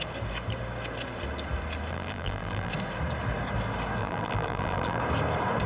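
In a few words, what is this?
tatting shuttle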